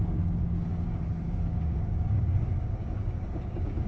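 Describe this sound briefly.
A vehicle's engine and road noise heard from inside the cabin while driving slowly, a steady low rumble.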